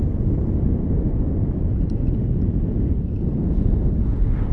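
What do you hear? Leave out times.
Wind buffeting the camera microphone of a tandem paraglider in flight.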